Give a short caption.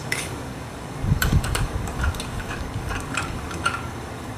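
Light metal clicks and clinks from a Honda brush cutter's steel blade head being assembled by hand: the cup-shaped blade holder and retaining nut going onto the gearbox shaft and a T-handle socket wrench set on the nut.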